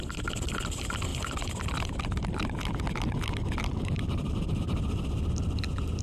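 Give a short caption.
ASMR 'helicopter' trigger made right at the microphone: a loud, fast, fluttering rumble of rapid clicks over a deep low rumble, running on without a break apart from a brief dip.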